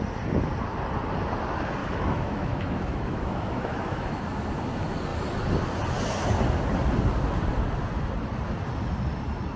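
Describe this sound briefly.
Street traffic noise from a road beside the footpath.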